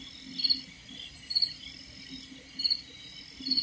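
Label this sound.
cricket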